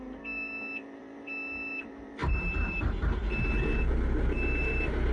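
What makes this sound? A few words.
tractor engine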